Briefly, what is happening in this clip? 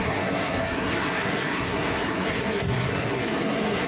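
Automatic horizontal waste-paper baler and its chain infeed conveyor running: a steady machine hum with a few held tones over an even mechanical noise.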